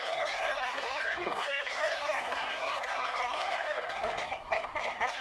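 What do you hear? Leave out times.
A large flock of Black Jersey Giant chickens, hens and roosters together, clucking and calling in a dense, steady chorus.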